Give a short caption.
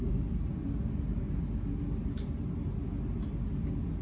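Interior running noise of a Queensland Rail IMU 160 series electric multiple unit under way: a steady low rumble, with a few faint short clicks.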